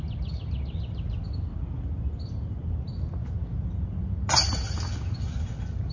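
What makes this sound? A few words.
disc golf basket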